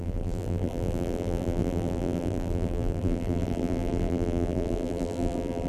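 2017 KTM 125 Duke's single-cylinder engine running through its stock exhaust while riding at speed, with wind rushing over the microphone. The engine note sags slowly, then jumps up in pitch a little over two and a half seconds in and climbs gently as the bike pulls again.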